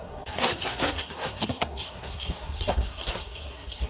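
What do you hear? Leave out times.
Scattered light clicks and knocks from handling a metal-tube shelf frame and from footsteps on gravel, over a low rumble of wind on the microphone.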